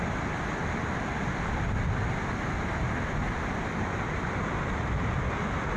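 Flowing river water: a steady, even rushing hiss.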